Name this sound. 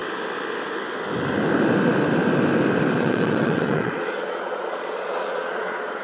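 hair dryer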